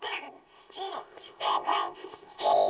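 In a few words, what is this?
baby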